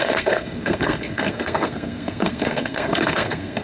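Packaging being crinkled and pulled off a boxed action figure, in irregular crackles and clicks with a few louder snaps.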